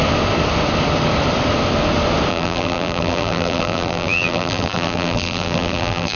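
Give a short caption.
Steady mechanical din of an ACM-30 air classifying mill graphite spheroidizing line running.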